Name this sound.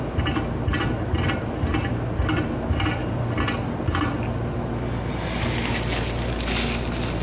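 plastic bag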